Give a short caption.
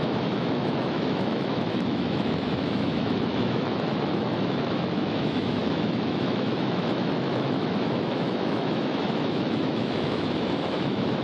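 Wind rushing steadily and loudly over a camera microphone mounted on a hang glider.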